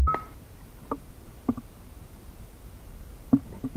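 A low steady hum that cuts off suddenly just after the start. Then faint hiss with about five short, soft clicks scattered through the rest, the first one carrying a brief beep-like tone.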